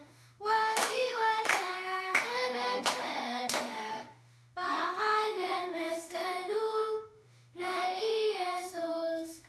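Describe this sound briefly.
Children singing an Ethiopian Orthodox mezmur together, unaccompanied, in short phrases with brief pauses between them, with hand claps sounding in time with the singing.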